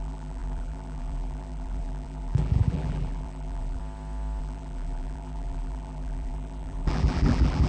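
Steady electrical mains hum from the sound system, with one sharp knock about two and a half seconds in and a jumble of knocks and rustling starting near the end.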